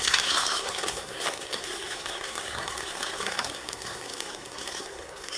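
Hot white-wine syrup poured in a steady stream from a saucepan into a glass bowl over whole poached pears, splashing as the bowl fills.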